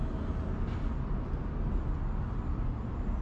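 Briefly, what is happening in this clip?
City street traffic: a steady wash of passing cars.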